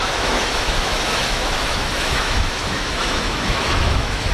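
A center-console boat with quad Yamaha outboards running past at speed, its hull and wake rushing through the water, with heavy wind buffeting on the microphone.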